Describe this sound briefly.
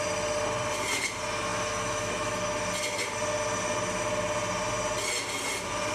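Meat band saw running with a steady, high whine, its blade cutting chunks of meat into cubes.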